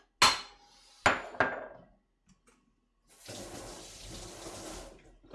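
Two sharp knocks about a second apart, then a kitchen sink tap running steadily for nearly two seconds as an onion is rinsed.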